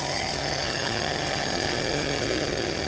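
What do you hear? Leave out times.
Portable electric tyre-inflator compressor running steadily with a buzzing hum, pumping air into a bicycle tyre that keeps going flat.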